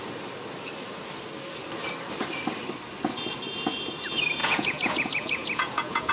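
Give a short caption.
Steel chopper striking a flat iron tawa as an egg mixture is chopped in oil: scattered clanks.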